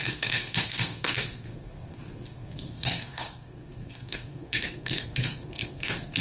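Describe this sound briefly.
Scotch tape being dabbed on and pulled off a Galaxy Note 9's glass screen.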